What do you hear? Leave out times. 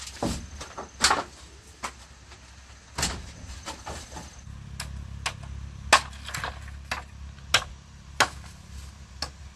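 Irregular sharp knocks and clacks from hand building work, a couple of dozen spread over the stretch, over a low steady hum.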